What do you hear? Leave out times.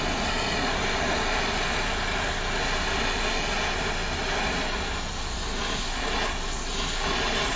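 Oxy-acetylene brazing torch flame hissing steadily while heating a copper refrigerant line joint on a replacement AC compressor.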